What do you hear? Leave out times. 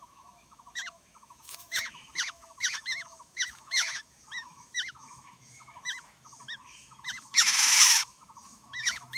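Black-hooded oriole nestlings begging in the nest, a rapid string of short, squeaky calls.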